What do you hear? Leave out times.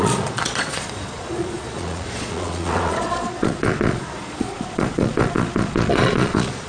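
A series of quick, sharp taps or knocks.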